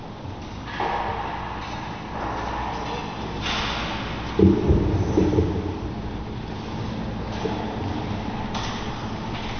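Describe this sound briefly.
Audience applauding in a large hall.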